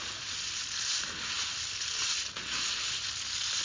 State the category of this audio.
Soundscapes > Nature